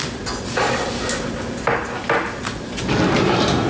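Kitchen utensils and cookware being handled on the counter: a few sharp knocks and clinks, the two clearest close together about two seconds in.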